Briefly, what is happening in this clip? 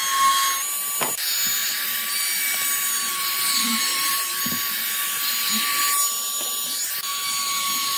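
Compact electric trim router running at full speed, a steady high whine with a hiss as it routes a thin hardwood strip.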